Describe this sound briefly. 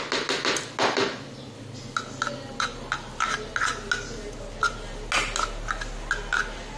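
Metal spoon clicking and scraping against a small plastic bowl while stirring grated garlic and ginger in oil.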